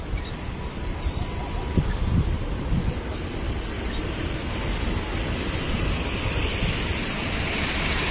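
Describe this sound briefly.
A steady high-pitched insect trill over outdoor ambience.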